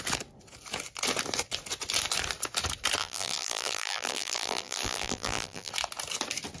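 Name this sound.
foil wrapper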